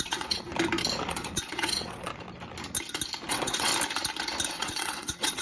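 Small gumballs poured from a carton into a glass gumball-machine globe, clattering against the glass and the plastic base in a quick, irregular stream of clicks and rattles.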